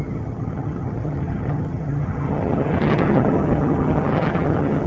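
An aircraft passing overhead at an air show, its rushing rumble swelling to a peak about three to four seconds in.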